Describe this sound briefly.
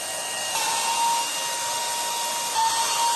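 Electric balloon pump running with a steady whine, its motor note dipping and climbing back a few times.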